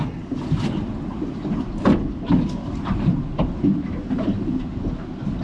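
Steady wind and water noise around a small aluminium boat drifting on choppy sea, with a few brief sharp knocks; the loudest comes about one and a half seconds in.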